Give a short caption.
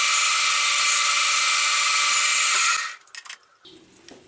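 A few sharp knocks.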